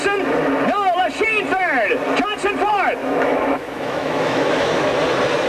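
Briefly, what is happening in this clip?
A field of motocross bikes racing together, many engines overlapping.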